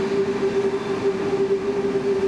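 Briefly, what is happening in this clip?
Stockholm metro train running at the platform, its motors giving a steady whine.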